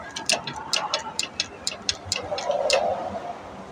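Motorcycle rear wheel spun by hand, its turning drivetrain clicking at a steady rate of about four to five clicks a second. A brief rubbing sound builds near three seconds and ends in a louder click, after which the clicking goes on more faintly.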